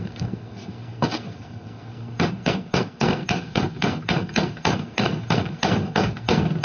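Repeated blows driving an old hatchet head down onto a new hickory handle: a few separate knocks at first, then a steady run of about three or four strikes a second from a little over one and a half seconds in.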